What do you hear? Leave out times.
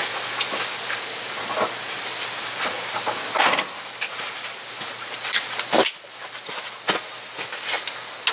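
Metal hand tools clinking and clattering in a series of irregular sharp clicks.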